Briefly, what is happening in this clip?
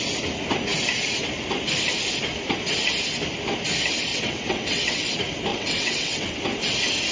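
Gummy candy depositing line running.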